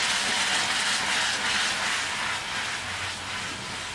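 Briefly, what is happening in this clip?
Jaggery syrup sizzling and bubbling as it boils on ghee-sautéed grated coconut in an aluminium kadai, stirred with a wooden spatula. The hiss dies down gradually as the liquid settles.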